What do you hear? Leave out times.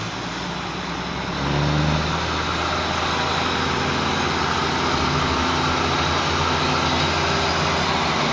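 Diesel multiple-unit passenger train pulling away under power.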